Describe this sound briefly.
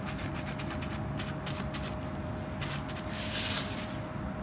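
Kitchen paper towel rustling and crackling as it is pressed and rubbed over a thawed raw steak to blot the surface juices dry, in irregular clusters of soft scrapes and crinkles over a steady hum.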